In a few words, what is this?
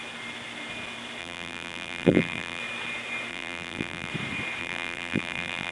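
drone noise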